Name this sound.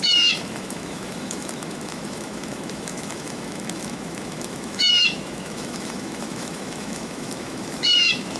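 horse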